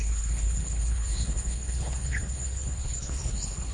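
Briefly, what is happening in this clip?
Insects droning steadily at a high pitch, with a few faint bird chirps and a low rumble underneath.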